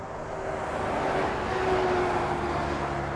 Beograd, Serbia - ambiance from the access road to freeway near belgrade
klaxon 00:01:48,00000000
grincements remorques travaux ? 00:01:56,00000000
instant calme 00:04:38,44379167
passage engin de chantier 00:06:20,00000000